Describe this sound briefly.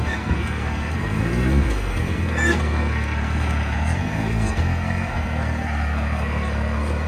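A 2022 Can-Am Maverick X3 XRS side-by-side's turbocharged three-cylinder engine runs at low revs as it is driven slowly.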